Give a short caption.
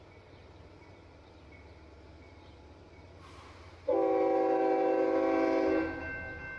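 CSX freight locomotive's air horn sounding the grade-crossing signal, several notes together as one chord.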